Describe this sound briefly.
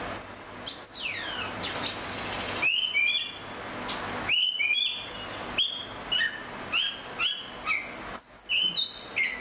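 Oriental magpie robin singing: a varied run of clear whistles.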